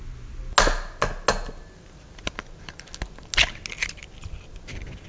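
An egg knocked against the rim of a ceramic bowl: three sharp knocks in quick succession about half a second in, another hard knock a few seconds later, then light clicks and taps as the shell is pried open over the bowl. The repeated knocks come from a clumsy crack that drops a piece of shell into the bowl.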